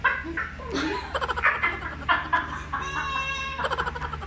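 Several people laughing together in short, uneven bursts, with one person laughing hard.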